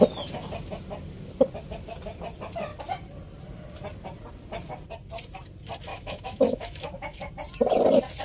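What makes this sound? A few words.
chicken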